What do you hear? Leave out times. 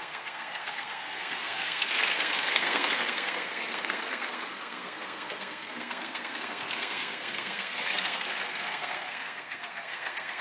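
Electric model train running on its track: a steady mechanical whir and rattle from the locomotive's motor and the wheels on the rails.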